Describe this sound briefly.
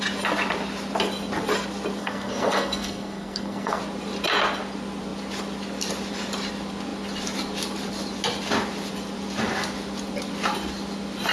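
Irregular metallic clinks and knocks as a mower-deck V-belt is worked by foot around the steel pulleys of a Grasshopper SL61 deck. A faint steady hum sits underneath.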